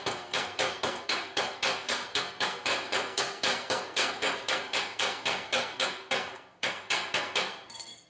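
Chipping hammer knocking slag off a fresh stick-weld bead on steel, rapid even blows about four a second, with a short pause and a few more blows near the end. A brief scrape follows.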